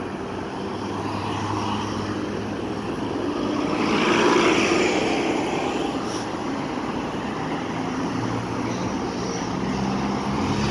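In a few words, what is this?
road traffic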